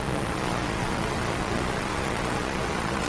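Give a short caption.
Steady hiss of room noise.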